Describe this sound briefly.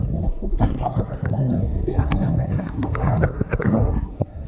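Breaking surf churning and splashing over an action camera's waterproof housing.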